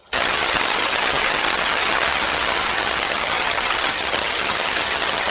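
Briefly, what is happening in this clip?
Heavy rain falling on a woven plastic tarp roof.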